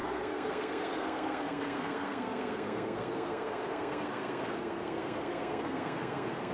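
Engines of a field of dirt-track race trucks running at speed around the oval, a steady loud drone whose pitch wavers up and down as the trucks go by.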